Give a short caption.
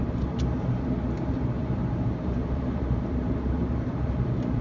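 Dash 8-Q400's Pratt & Whitney PW150A turboprop engine and propeller running steadily, heard from inside the cabin as a loud, even drone with a low hum.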